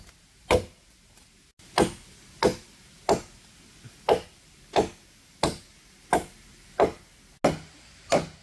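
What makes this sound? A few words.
machete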